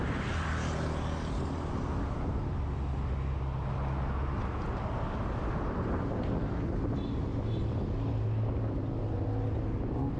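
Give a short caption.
Wind buffeting a chest-mounted GoPro Hero 10 Black's microphone while riding a bicycle, over the steady noise of road traffic alongside.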